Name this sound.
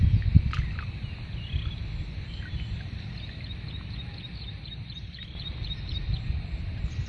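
water sloshing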